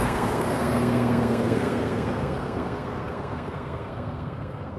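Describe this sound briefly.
Road traffic: a vehicle passing.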